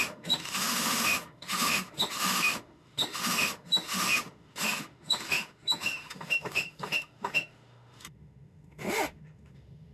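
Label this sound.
sewing machine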